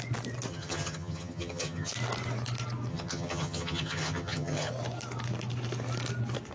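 Foil snack-cake wrapper crinkling and tearing as it is pulled open by hand, in many quick irregular crackles.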